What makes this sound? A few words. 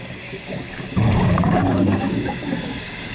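scuba bubbles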